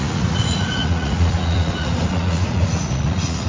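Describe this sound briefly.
Double-stack intermodal freight train passing close by: steady rumble of steel wheels on the rails.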